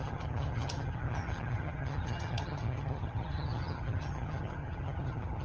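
Low, fluctuating rumble of wind on the microphone, with a few soft hoof falls of a horse walking on a rubber-chip arena surface. A bird chirps faintly a few times around the middle.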